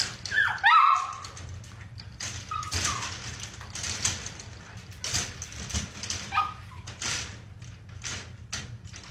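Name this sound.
dog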